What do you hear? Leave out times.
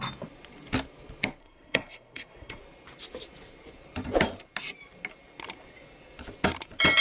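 Knife tapping and scraping against a cutting board as a milkfish (bangus) is cleaned, in irregular sharp clicks throughout.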